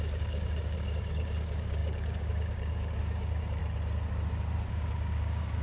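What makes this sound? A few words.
car engine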